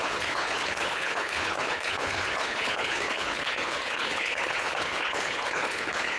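Audience applauding steadily, a few single claps standing out sharply above the rest.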